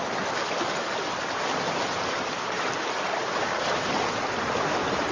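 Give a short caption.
Fast river water rushing and splashing steadily around a wading angler's legs.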